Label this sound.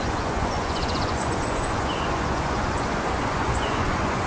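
crow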